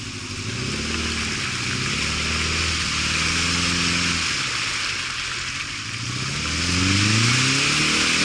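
Off-road 4x4's engine revving under load: the pitch climbs and holds, drops about halfway through, then climbs again near the end, with a steady rushing hiss over it.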